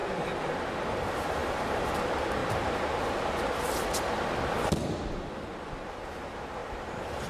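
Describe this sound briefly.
Bodies hitting a wrestling mat in breakfalls as a partner is thrown again and again: several sharp slaps and thuds spread through, over steady room noise and low voices.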